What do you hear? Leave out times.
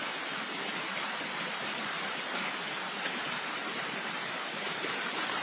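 Shallow stream running over rocks.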